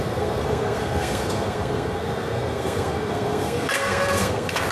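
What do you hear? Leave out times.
Steady roar of a glassblowing studio's gas-fired furnaces and burners, broken by scattered sharp knocks and clinks of metal tools.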